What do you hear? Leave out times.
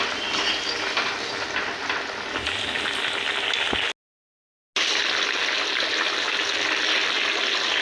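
Chicken curry bubbling and sizzling at a steady boil in a kadai, the hot water just added to it.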